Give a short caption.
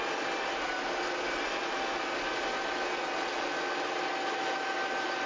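Tolmac MT12 front-mounted potato lifter and its tractor running steadily in the field.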